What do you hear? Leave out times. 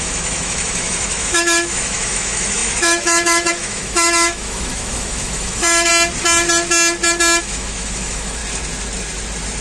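Bus engine and road noise from inside the cabin, running steadily.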